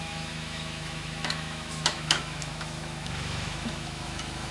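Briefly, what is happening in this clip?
Small stationary engine driving a rice huller, running steadily.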